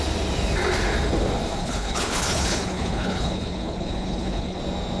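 The C151 train's sliding saloon doors and the platform screen doors closing at a station stop, with a short rush of hiss about two seconds in. A steady low hum from the stationary train runs underneath.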